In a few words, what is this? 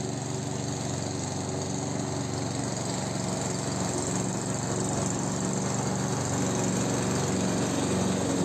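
lawn mower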